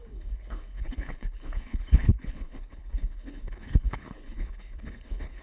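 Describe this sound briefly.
Thumps of hands and body hitting a tiled floor, with clothing rustle, during breakdance floor moves, heard up close from a camera worn by the dancer. Irregular knocks throughout over a low rumble of handling noise.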